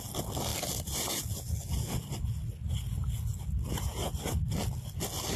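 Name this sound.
crunching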